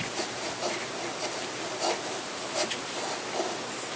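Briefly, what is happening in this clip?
Irregular small metallic clicks and knocks with light rubbing from a windshield wiper linkage being worked by gloved hands. The joint between the wiper motor crank arm and the linkage rod is loose and worn.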